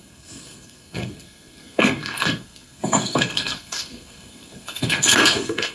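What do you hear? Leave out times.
A series of irregular knocks and thuds, about a dozen short sounds with pauses between them, heard in a small room.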